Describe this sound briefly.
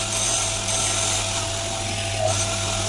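A wood lathe runs with a steady hum and whine while a hand chisel cuts and scrapes a spinning wooden spindle. The cutting noise comes and goes in spells as the tool is pressed to the wood and eased off.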